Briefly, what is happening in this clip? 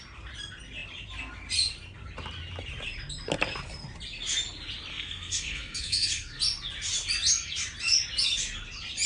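Small songbirds chirping over and over with short, sharp high calls.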